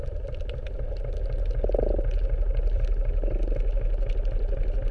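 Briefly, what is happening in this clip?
Muffled underwater sound.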